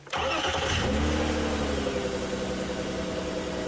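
Safari vehicle's engine starting: it catches about a third of a second in and then runs, the revs easing down to a steady idle.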